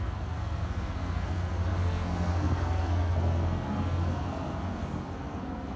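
Low, steady rumble of a running motor vehicle engine with faint steady tones above it, growing louder in the middle and easing off again.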